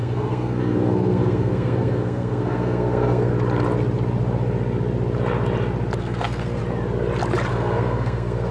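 An engine running steadily with a low, even hum. In the second half, a few sharp splashes and clicks sound over it.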